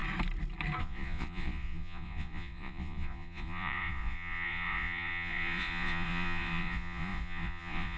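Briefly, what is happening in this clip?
Mountain bike ridden over a rocky, leaf-covered trail, heard through a GoPro mounted on the frame's bottle holder: steady tyre and trail noise with constant rattling and knocking of the bike and camera mount.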